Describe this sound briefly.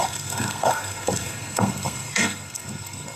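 Wooden spoon stirring and scraping thick tomato and onion sauce in a frying pan, the sauce sizzling. The strokes come in irregular scrapes and knocks.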